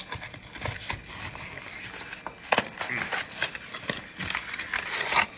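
Store-bought pie's packaging being handled and opened: irregular crinkling and rustling with scattered clicks and taps, and a couple of sharper snaps about halfway through and near the end.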